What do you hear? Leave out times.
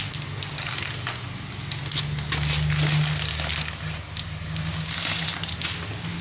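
Clear plastic wrapping film around a ride-on toy crinkling in irregular crackles. A low steady hum runs underneath.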